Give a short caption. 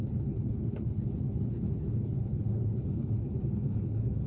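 Airbus A330-300 cabin noise in flight, heard from a window seat: the steady low drone of the twin jet engines and the airflow over the fuselage, with a faint high whine above it.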